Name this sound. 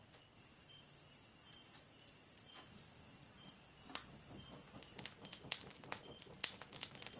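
wood fire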